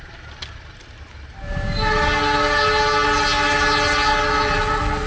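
Diesel locomotive's multi-tone air horn, sounding about one and a half seconds in as a chord of several held notes that lasts to the end, with the approaching coal train's low rumble underneath. Before the horn there is only quieter background noise.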